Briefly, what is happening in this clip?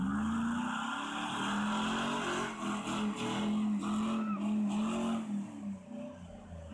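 Lifted 4x4's engine revving hard in repeated surges.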